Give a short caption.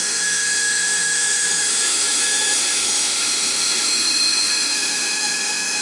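Steady high-pitched whine and hiss of a small electric fuel pump running on the mini V8's fuel-injection test rig, with the engine itself silent.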